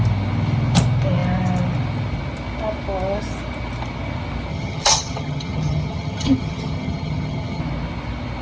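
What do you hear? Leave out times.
Scattered sharp plastic clicks and snaps as a thin tool pries around a gaming headset's plastic ear cup to unclip the ear pad.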